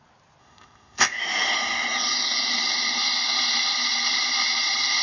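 Compressed air venting from a PVC water-rocket air fill station as its secondary release ball valve is opened: a sharp pop about a second in, then a loud steady hiss with a whistling tone as the stored pressure escapes.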